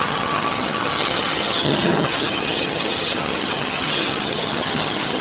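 Double-stack intermodal freight train cars rolling past: a steady rumble and rail noise, with a brief louder thump about two seconds in and a faint high wheel squeal in the middle.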